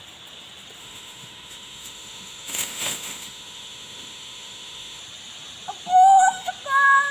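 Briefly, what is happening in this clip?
Steady high-pitched drone of tropical forest insects.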